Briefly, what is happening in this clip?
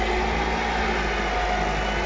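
Massey Ferguson 375 tractor's diesel engine working hard under full load, pulling a five-tine chisel plough deep through hard soil. Its steady note wavers slightly up and down over a low rumble.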